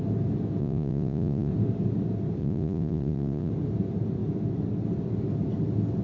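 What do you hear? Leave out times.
Steady cabin noise of an Embraer E-175 jet in the climb, heard from a window seat: the deep, even rush of its GE CF34 turbofan engines and the airflow, with a thin steady whine running through it.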